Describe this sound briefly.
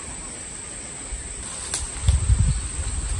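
Steady high-pitched chirring of insects.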